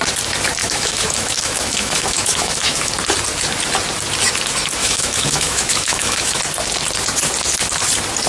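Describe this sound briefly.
Pekingese puppy licking and smacking at a Churu paste treat squeezed from its tube: a quick, uneven run of mouth smacks and clicks.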